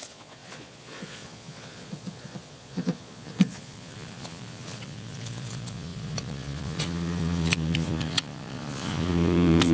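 A few light clicks and knocks of hands handling a plastic box. Then a low engine drone swells over several seconds, dips briefly, and swells again to its loudest near the end, the way a passing motor vehicle sounds.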